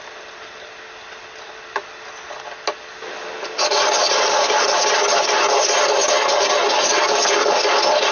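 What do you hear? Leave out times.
A few faint clicks as the knife is clamped into a fixed-angle sharpener.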